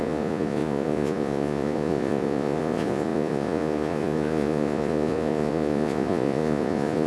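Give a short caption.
Steady cabin roar of an airliner in flight, jet engines and rushing airflow heard from inside the cabin, with a faint steady hum.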